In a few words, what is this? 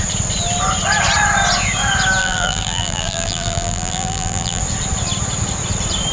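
rooster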